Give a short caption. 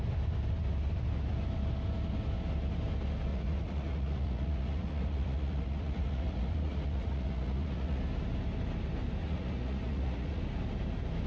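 Helicopter in flight, heard from inside the cabin: a loud, steady drone of rotor and engine, heaviest in the deep bass, with a faint steady whine above it.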